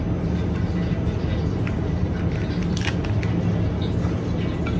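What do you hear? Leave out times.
Small clicks and cracks of cooked lobster tail shells being pried apart and emptied by hand, over a steady low hum.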